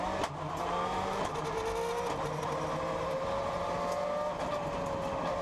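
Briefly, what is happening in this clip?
Subaru rally car's engine heard from inside the cabin, driven hard: its pitch climbs and drops again and again through gear changes, over a steady rumble of road noise.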